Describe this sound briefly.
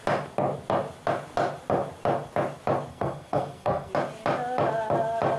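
Knife chopping on a wooden cutting board.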